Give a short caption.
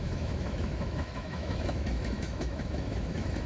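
Freight cars (tank cars, covered hoppers and boxcars) rolling past close by: a steady rumble of steel wheels on the rails, with repeated clicks from the wheels.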